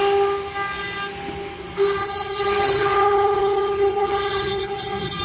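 CNC router spindle whining at a steady high pitch while its carving bit cuts into an MDF panel, with the rushing cutting noise swelling sharply about two seconds in.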